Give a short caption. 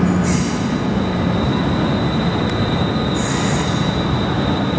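Class 221 Voyager diesel-electric train pulling away with its under-floor diesel engines droning steadily.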